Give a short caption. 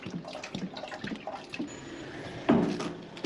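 Used engine oil pouring from a plastic oil jug into a waste-oil collection tank.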